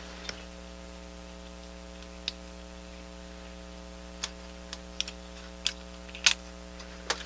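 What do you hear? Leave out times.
Scattered small clicks and taps of plastic parts being handled and snapped into place as a Denon DCD-695 CD loading mechanism is reassembled, with a couple of soft rustles of the ribbon cable and handling; a steady low electrical hum underneath.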